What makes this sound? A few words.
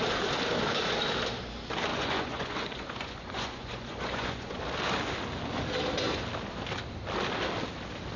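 clatter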